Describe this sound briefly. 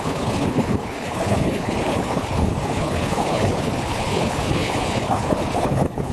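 Strong wind buffeting the microphone in gusts, a heavy low rumble, with river waves lapping and breaking at the shore.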